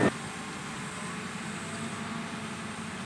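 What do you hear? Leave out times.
Claas tractor engine running steadily under ploughing load, heard loud from inside the cab.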